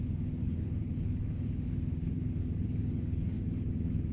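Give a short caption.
Light aircraft's engine and propeller running steadily in cruise, heard inside the cabin as an even, low drone with no change in pitch.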